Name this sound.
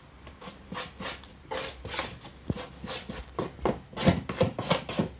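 putty knife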